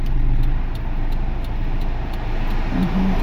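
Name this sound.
car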